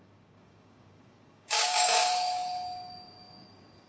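Church altar bell struck three times in quick succession, ringing out and fading over about two seconds, as is typical at the start of Mass.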